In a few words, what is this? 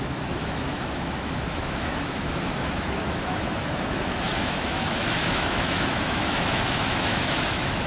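wind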